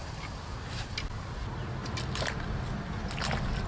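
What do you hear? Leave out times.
Water sloshing and splashing in a metal basin as hands scrub and rub a raw pig stomach.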